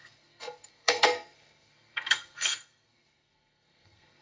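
A metal spoon clinking against a bowl and the blender jug as sugar is spooned in: a few short, sharp, ringing taps, the loudest about a second in and two more in quick succession between two and three seconds.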